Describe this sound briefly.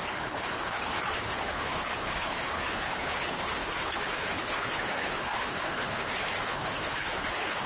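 Steady rain falling on a surface: a dense, even hiss with frequent louder spatters of single drops.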